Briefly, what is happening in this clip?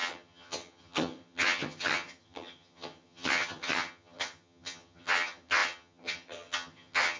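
Stomp-style body percussion by two performers: hand claps, slaps and stomps.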